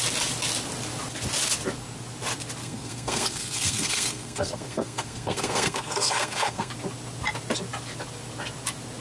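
Scattered small clicks, taps and rustles of hands handling a hard drive enclosure and its parts and wires.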